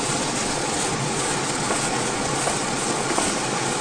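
Diced chicken and rice sizzling steadily in a hot pan, the wine having cooked off, with a few faint ticks as it is stirred with a wooden spoon.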